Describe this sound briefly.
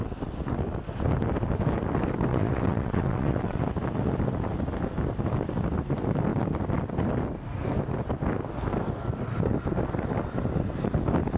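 Steady wind buffeting the microphone of a camera riding on a moving bike, with road noise underneath.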